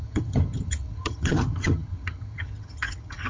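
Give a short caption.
A bunch of keys jangling and clicking while a key is worked in the keyed handle lock of an Optare Alero minibus's side door.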